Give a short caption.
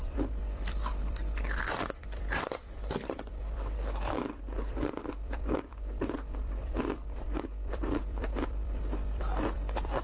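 Frost-covered freezer ice being bitten and chewed close to the microphone: a dense, continuous run of crisp crunches, cracks and scrapes, over a steady low hum.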